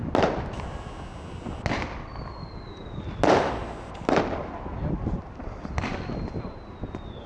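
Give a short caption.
Fireworks shells bursting overhead.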